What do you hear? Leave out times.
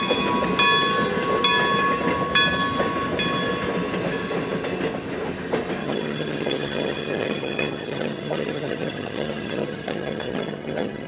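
Strasburg Rail Road No. 90, a 1924 Baldwin 2-10-0 steam locomotive, running with its train of passenger coaches: a dense rumble of working steam and rolling wheels with some regular clicking early on. The sound fades slowly as the train moves away.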